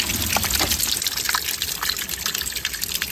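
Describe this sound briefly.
A small trickle of water seeping out from under a rock and dripping onto wet ground, a steady patter of tiny splashes.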